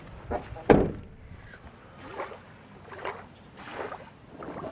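A sharp, loud thump about a second in, followed by several softer knocks.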